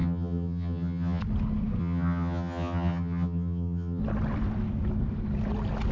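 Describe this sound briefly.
Seawater sloshing and splashing against a boat's hull as a fish is held in the water by hand and let go, over a steady low hum and rumble.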